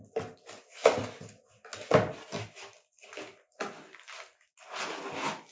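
Hard drive in white packing pieces being handled and slid into its cardboard retail box: rustling and scraping, with sharp knocks about a second and one and a half seconds in as the loudest sounds.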